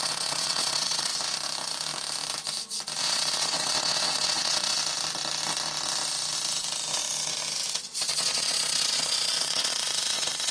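Wire-feed (MIG) welding arc sizzling steadily as a bead is laid, breaking off briefly twice, about three and eight seconds in, then stopping abruptly at the end.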